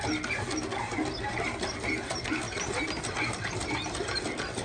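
Several cast-iron hand pitcher pumps being pumped fast, the handles clicking and clanking rapidly as water gushes and splashes into the troughs.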